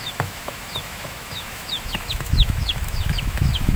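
A chick peeping over and over in short, high, falling chirps, a few a second. From about halfway in, dull thuds and scrapes of a hand hoe chopping into the dirt join in and grow louder.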